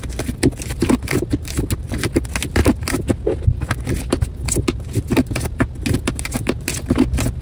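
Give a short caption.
Sleeved photocards being slid out of plastic binder pockets and set down in stacks on a table: a steady, irregular run of light plastic clicks, taps and rustles.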